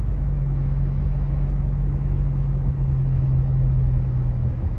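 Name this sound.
car engine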